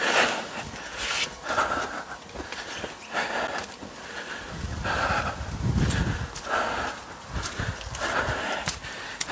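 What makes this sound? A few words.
water tap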